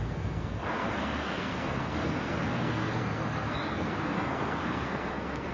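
Steady city road traffic noise, a continuous wash of passing vehicles that grows louder about a second in. Near the end a run of sharp clicks starts over it.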